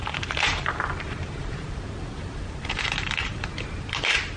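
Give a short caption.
A pomegranate being cut with a kitchen knife on a plastic cutting board and broken apart by hand: scattered sharp knocks and clicks of the knife and fruit against the board.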